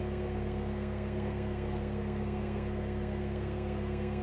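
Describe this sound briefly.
Narrowboat's diesel engine running steadily at low revs, a constant low hum as the boat cruises slowly.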